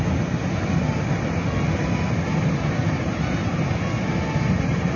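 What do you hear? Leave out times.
Steady rushing of a river pouring over a small waterfall and through rocky rapids.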